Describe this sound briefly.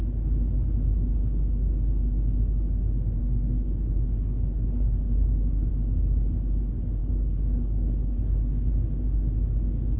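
Steady low rumble of a car driving on a wet motorway, heard inside the cabin: tyre and engine noise with a faint steady hum.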